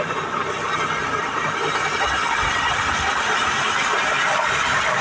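Outboard motor of a small motorboat running at speed, growing steadily louder as the boat approaches.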